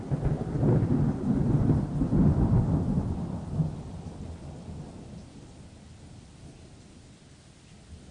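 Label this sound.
thunder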